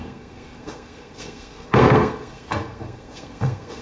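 Empty plastic five-gallon pail being handled and set down on a metal frame: a few light knocks and bumps, with one loud hollow thump about two seconds in.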